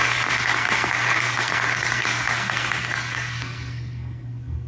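Audience applauding a speaker, many hands clapping together, dying away about four seconds in. A steady low hum runs underneath.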